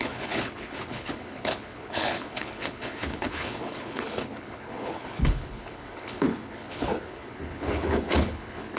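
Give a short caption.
A cardboard-and-masking-tape mock-up being handled and pressed into place by hand: scattered faint rustling, crinkling and light knocks.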